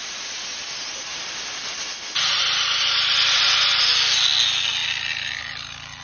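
Small corded angle grinder with a masonry cutting wheel running and cutting through a ceramic wall tile, the cut getting louder about two seconds in. The sound then dies away near the end as the grinder is lifted off.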